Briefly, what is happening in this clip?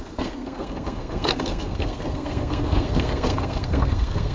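Silverback Stride SX 29 hardtail mountain bike ridden over a rough trail: wind rushing over the microphone with many sharp clicks and knocks of the bike rattling over the ground.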